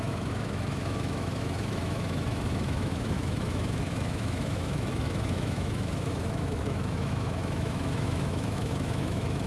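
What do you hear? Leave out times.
The small engine of a wooden river sampan running steadily while the boat is under way.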